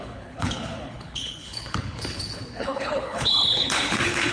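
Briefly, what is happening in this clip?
Basketballs bouncing on a hardwood gym floor during a game, with short sharp thuds, among the overlapping voices of players and spectators in the echoing gym.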